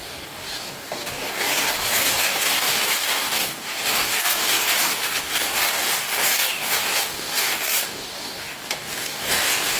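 Paper towel rustling and crinkling as it is crumpled and rubbed over a small wooden ornament, starting about a second in and going on in irregular crackly bursts.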